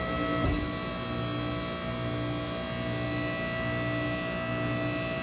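Steady electric hum of a press brake's motor running while the ram presses a hot bar in the tooling, with one light click about half a second in.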